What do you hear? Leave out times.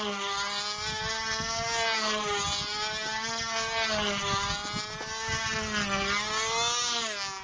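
Vintage Guillotine control-line combat model plane's small two-stroke glow engine running at high speed in a steady high-pitched whine.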